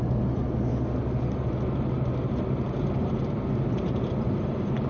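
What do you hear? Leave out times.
Steady engine hum and tyre and road noise from inside a moving car's cabin, cruising at an even speed.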